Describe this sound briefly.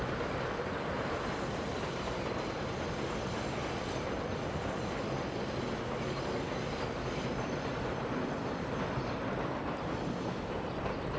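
New York City subway train crossing a steel elevated viaduct.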